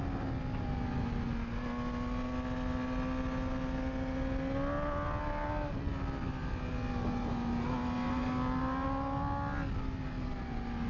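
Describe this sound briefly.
Sport motorcycle engine running at high revs while riding.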